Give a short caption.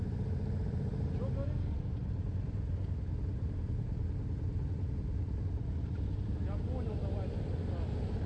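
Motorcycle engines idling steadily close by, with faint voices in the background.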